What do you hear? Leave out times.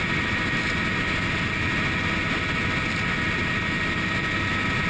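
Helicopter cabin noise in level flight: a steady engine and rotor noise with a thin, high, steady whine on top.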